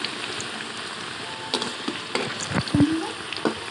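Potato chunks sizzling as they fry in hot oil in a kadai, a steady hiss broken by a few sharp clicks and pops, the loudest a little before three seconds in.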